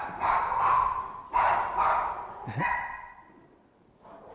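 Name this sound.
dog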